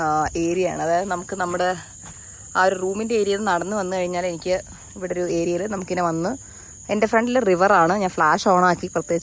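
Crickets keeping up a steady high-pitched chorus, under a person's voice that comes and goes in stretches through most of the time and is louder than the insects.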